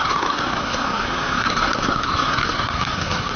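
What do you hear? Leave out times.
Off-road enduro motorcycle running while being ridden, a steady engine drone with many scattered clicks and crackles throughout.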